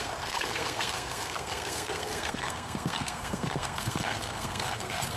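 Hoofbeats of a ridden horse on dirt: a quick, irregular run of thuds and clicks as it moves at speed.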